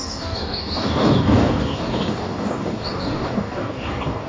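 Heavy diesel machinery running steadily while a loader bucket's load of earth pours into a steel dump-truck bed, a rushing rumble that swells about half a second in and eases off. Birds chirp throughout.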